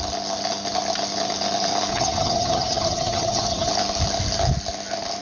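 Failed motor run capacitor from a Comet KX1400 pressure washer, on mains power and burning out internally, hissing as it jets out smoke, over a steady electrical hum. A brief low rumble of wind on the microphone comes a little after four seconds in.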